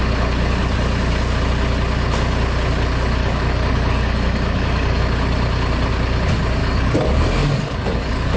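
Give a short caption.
Diesel engine of a WhiteGMC front-loader garbage truck idling steadily.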